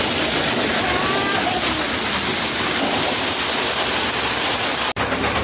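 Water gushing from a water-truck's hose into a large plastic water tank, a loud steady rushing that stops abruptly about four and a half seconds in, leaving a quieter hiss.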